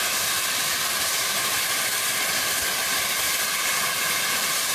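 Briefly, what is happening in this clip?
A GWR Hall class steam locomotive standing with its safety valves blowing off: a loud, steady hiss of escaping steam, the sign that the boiler is at full pressure.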